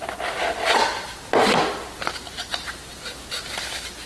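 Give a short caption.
A small cardboard gift box slid open by hand and a cloth dust bag unwrapped: soft rubbing and rustling with a few sharp clicks.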